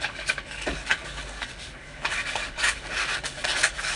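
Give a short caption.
Order-packing handling sounds: gloved hands crinkling and rustling plastic packaging and wrappers, with scrapes, tearing and sharp little clicks and taps. The texture changes abruptly at three points where one short clip gives way to the next.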